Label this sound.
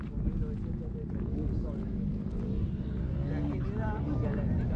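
applause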